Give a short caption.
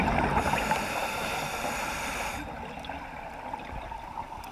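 A scuba diver breathing through a regulator underwater.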